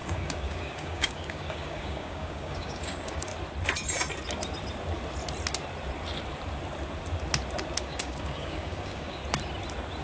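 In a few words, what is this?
fire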